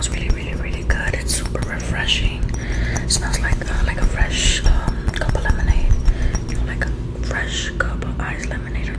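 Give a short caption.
Close-up whispering with soft clicks and taps from a fragrance bottle being handled.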